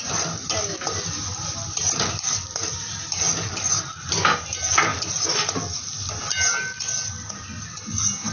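A steel spatula scrapes and knocks against a steel karai as it stirs a cooked-down masala of onion, garlic, tomato and green chilli, which sizzles in the hot oil.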